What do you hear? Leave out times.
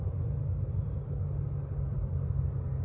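Steady high-pitched insect chirring, like crickets, over a low rumble, with a few soft knocks from hands handling the knife and its leather sheath.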